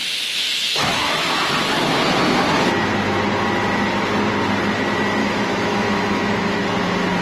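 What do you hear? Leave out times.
Case IH 8250 combine's diesel engine running steadily.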